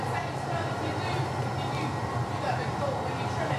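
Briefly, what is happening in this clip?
Steady, loud roar of a hot-glass studio's gas-fired furnace and glory hole burners, running without a break. A few sharp metal clinks of hand tools on the steel blowpipe cut through it.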